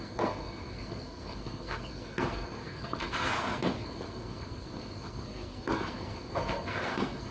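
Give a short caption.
Tennis rallies.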